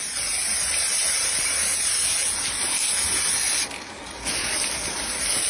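Aerosol spray-paint can hissing steadily as paint is sprayed onto a car's bodywork. The hiss stops briefly about three and a half seconds in, then starts again.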